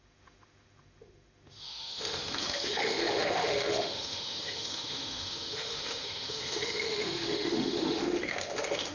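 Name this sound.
water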